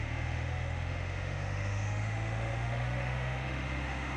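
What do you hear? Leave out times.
Diesel tractor engine working hard under load while a car's engine revs against it in a tug-of-war pull.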